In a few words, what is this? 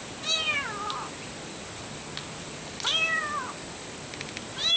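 kitten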